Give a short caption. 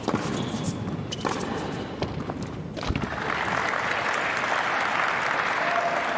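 Tennis rallies.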